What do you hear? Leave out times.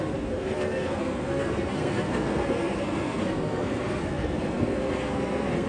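A full field of 410 winged sprint cars racing on a half-mile dirt oval, their methanol-burning V8 engines blending into one continuous loud din. Engine notes rise and fall as the cars power down the straights and lift for the corners.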